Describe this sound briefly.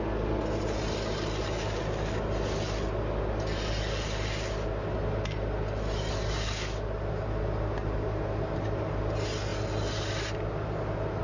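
A Bobcat skid-steer loader's diesel engine running steadily.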